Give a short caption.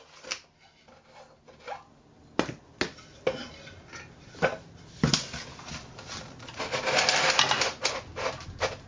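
Delta 36-040 8-1/4-inch compound miter saw cutting small pieces of wood.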